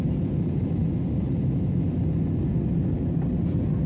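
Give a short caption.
Steady low rumble of cabin noise inside an Airbus A320-family jet airliner, engine and airflow noise during the descent to land.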